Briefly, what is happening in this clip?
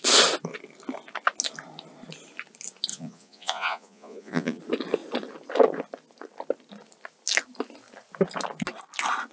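Close-miked eating sounds: chewing and wet mouth clicks from a spoonful of soft kiwi fresh-cream cake, coming in irregular bursts.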